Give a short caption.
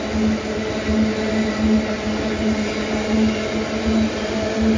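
Loaded iron-ore gondola wagons rolling past on the rails.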